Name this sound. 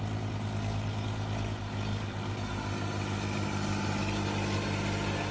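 tractor engine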